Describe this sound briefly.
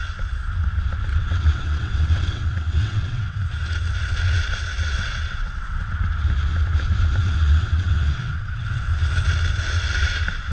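Wind buffeting an action camera's microphone during a snowboard descent.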